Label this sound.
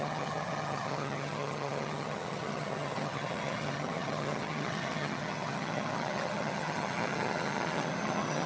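tractor engine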